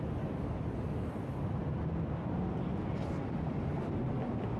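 Steady low rumble of outdoor city background noise, without a clear single source.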